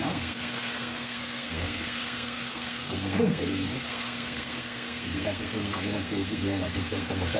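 Octopus sizzling in hot oil in a metal wok while a metal spatula stirs and scrapes through it, over a steady low hum. There is one sharp clack about three seconds in.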